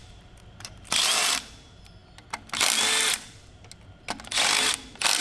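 Cordless power driver spinning out the water pump bolts in four short bursts, each about half a second long.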